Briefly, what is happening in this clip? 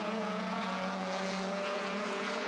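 Lamborghini SC63's twin-turbo 3.8-litre V8 race engine running hard, its note falling steadily.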